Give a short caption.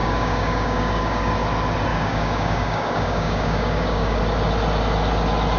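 Mercedes-Benz Actros 3236 K concrete mixer truck's V6 diesel engine idling steadily, with a steady drone of several held tones.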